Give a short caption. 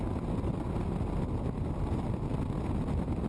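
Lamborghini Gallardo engine pulling hard on a race track, heard from inside the cabin over loud, steady road and wind noise.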